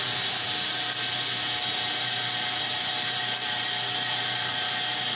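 CNC knee mill's end mill cutting the outer wall of a 2017 aluminium billet: a steady spindle and cutting noise with a continuous hiss over it.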